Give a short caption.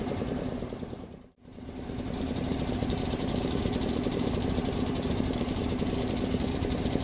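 Steady drone of an unseen engine running, with a constant low hum.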